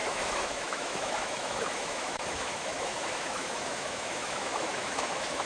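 MSR Whisperlite liquid-fuel camp stove burning at full flame under a kettle of water, a steady hiss.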